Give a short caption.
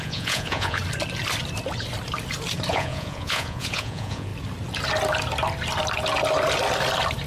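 Water splashing, sloshing and trickling as hands wash and squeeze a clump of seaweed in a metal basin of water.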